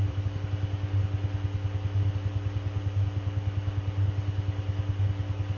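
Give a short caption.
Steady low electrical hum with fainter higher tones above it, the background of an air traffic control audio recording between radio transmissions.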